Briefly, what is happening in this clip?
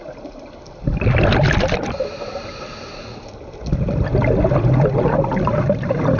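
Scuba regulator breathing heard underwater.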